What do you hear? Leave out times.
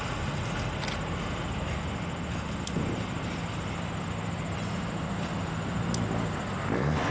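Diesel switcher locomotive's engine running steadily as it pulls a cut of flatcars past, with wheels clicking on the rails.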